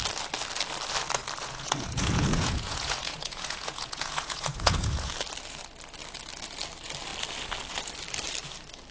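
Plastic packaging crinkling and rustling as it is handled, with two dull thuds about two and four and a half seconds in.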